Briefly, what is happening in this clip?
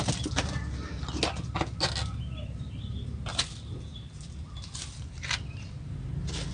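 Kittens scrambling and pawing against a woven plastic sack and loose plastic strands.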